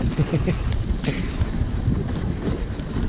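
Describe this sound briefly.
Wind buffeting the microphone as a sledge slides fast down a packed-snow toboggan run, with the rush and scrape of the runners over the snow.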